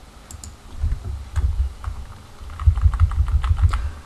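Irregular clicking of computer keys, with dull low thumps underneath, as a document is scrolled on screen. The clicks come thicker in the second half.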